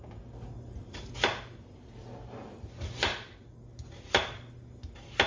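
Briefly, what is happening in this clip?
Kitchen knife dicing chayote squash on a wooden cutting board.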